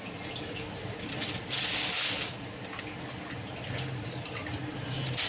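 Thin plastic shopping bags crinkling and rustling in hands at a kitchen sink, with louder rustles about two seconds in and again near the end, over water running from the tap.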